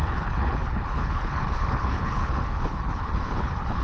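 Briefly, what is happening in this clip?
Loud, steady road noise from a moving vehicle, picked up by an exterior-mounted camera: tyre and wind rumble with a low drone and no sudden events.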